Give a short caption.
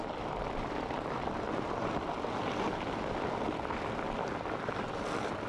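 Steady rushing noise of a fat bike being ridden on a snowy trail: wind on the microphone and the rumble of the wide tyres, with a few brief clicks and rattles from the bike over bumps.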